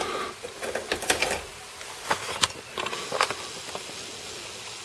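Light plastic clicks and taps as multimeter test probes are handled and pushed into the battery box's terminal posts, a few scattered knocks over several seconds.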